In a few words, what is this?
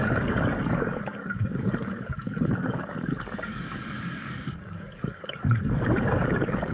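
scuba breathing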